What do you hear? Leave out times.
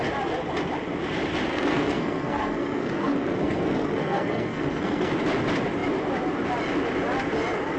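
An R188 subway car running at speed, heard from inside the car: a loud, steady noise of wheels on rail, with a few faint clicks.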